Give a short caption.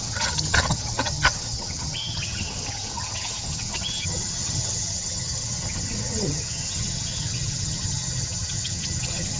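Steady high-pitched insect chorus of forest insects, with scattered faint clicks and a few short chirping calls.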